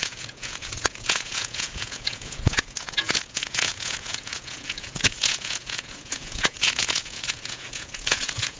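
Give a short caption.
Blocks of gym chalk crushed and crumbled in the hands: dense, uneven crunching and crackling as the chalk breaks apart and grinds into powder.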